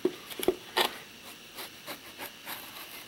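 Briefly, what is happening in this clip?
Bar of soap rubbed against a swollen wooden window sash and its track to lubricate it, a dry scraping and rubbing with scattered small clicks.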